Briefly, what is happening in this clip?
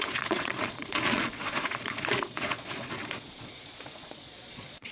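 Hands tossing dry bread cubes in a ceramic bowl to mix stuffing: a dense, crunchy rustle with small clicks, running for about a quarter of a minute. A few sharp knocks of kitchenware come before and after it.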